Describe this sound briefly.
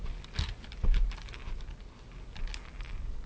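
Plastic baby rattle clattering and jingling in irregular clicks as the plush toy it hangs from is moved about, with a few soft thumps.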